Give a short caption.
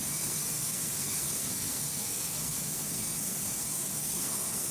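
Laser cutting machine cutting steel sheet.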